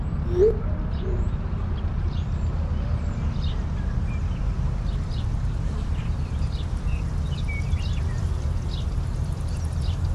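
Steady low room hum with faint bird chirps scattered throughout, and a short low rising call about half a second in.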